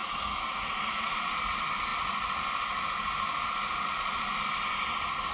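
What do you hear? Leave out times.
RC model Kubota U17 mini excavator's hydraulic pump whining steadily as the machine swings and digs, with small shifts in pitch as the controls change.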